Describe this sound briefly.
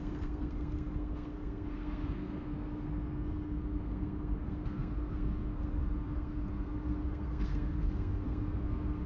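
Blue-and-grey SNCF electric locomotive hauling double-deck coaches, moving along the platform: a steady electric hum over a low rumble of wheels on rail.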